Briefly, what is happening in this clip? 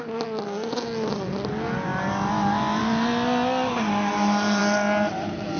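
Citroën C2 R2 Max rally car's 1.6-litre naturally aspirated four-cylinder engine revving hard as the car passes.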